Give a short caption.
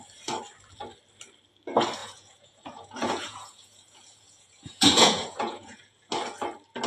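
Wooden spatula stirring chicken pieces through wet masala in a stainless-steel kadai, scraping against the pan and squelching in irregular strokes.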